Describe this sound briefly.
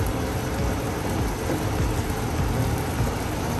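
Cooking wine sizzling and bubbling in a hot, steaming wok on a gas stove, stirred with a metal spoon, over a steady low rumble.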